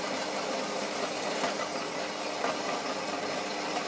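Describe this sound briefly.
Small bandsaw running steadily with its blade cutting a slot into a thick block, a constant motor hum under the rasp of the cut.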